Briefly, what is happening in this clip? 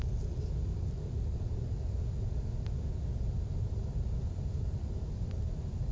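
Jet airliner cabin noise in flight: a steady low rumble of engines and airflow heard from a window seat, with a few faint clicks.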